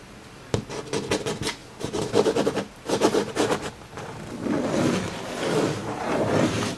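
Irregular scratching and rubbing: a run of short rasps and taps starting about half a second in, then a softer stretch of scraping, with a last couple of taps near the end.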